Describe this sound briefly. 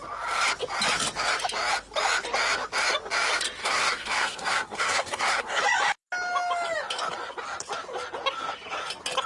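A flock of chickens clucking while they peck at azolla in a metal rack feeder.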